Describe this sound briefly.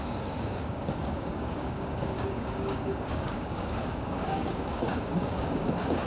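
Green first-generation diesel multiple unit running slowly into the station on its diesel engines.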